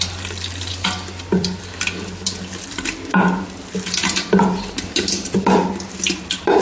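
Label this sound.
yogurt scraping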